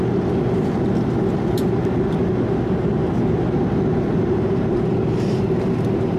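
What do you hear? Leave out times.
Steady drone of an airliner cabin in flight.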